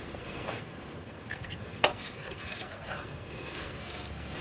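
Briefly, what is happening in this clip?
Metal tongs raking and scraping through burning charcoal and ash in a mini shichirin charcoal grill, with a few sharp clinks of the tongs against the grill or coals, about three, spread through the stretch.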